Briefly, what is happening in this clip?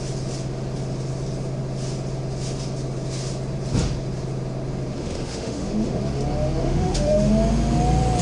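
Scania N230UD double-decker bus's diesel engine heard from the upper deck: it runs down and settles to a steady idle.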